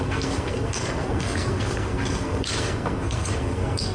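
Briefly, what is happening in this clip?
Blackjack cards being dealt onto a felt table and casino chips being handled.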